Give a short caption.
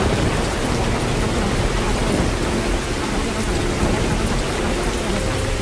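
Steady heavy rain with rolling thunder.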